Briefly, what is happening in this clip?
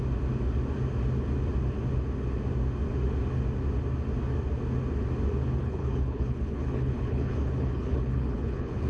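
Steady loud cabin noise of a microgravity research aircraft in flight: a deep, even engine and airflow rumble.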